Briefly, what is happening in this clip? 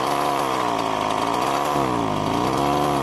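Two-stroke gasoline engine of a Losi MTXL RC monster truck idling during break-in heat cycles.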